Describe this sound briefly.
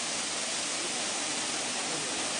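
Waterfall.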